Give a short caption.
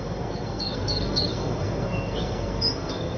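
Small birds chirping in quick runs of short high notes, with a few rising whistled notes later on, over a steady low outdoor ambience.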